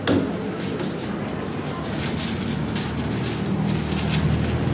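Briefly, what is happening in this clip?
A knife and durian husk handled on a wooden chopping block: a few sharp knocks and clicks.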